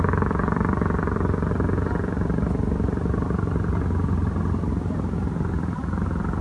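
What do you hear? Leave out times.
An engine running at a steady pitch.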